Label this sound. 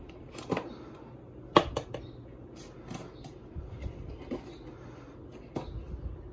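spoon and bowl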